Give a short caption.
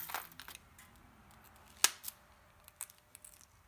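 Pressure flaking obsidian with a copper-tipped flaker.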